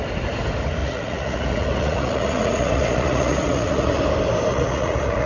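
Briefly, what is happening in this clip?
Diesel-hauled passenger train passing.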